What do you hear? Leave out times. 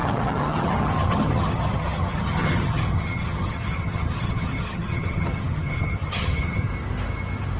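Steady low rumble of a vehicle engine running nearby.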